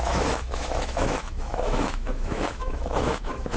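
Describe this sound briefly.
Shaved ice coated in matcha powder being bitten and chewed, a dense, irregular run of crunches and crackles with no pauses.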